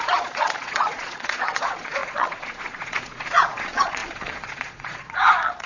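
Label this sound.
dog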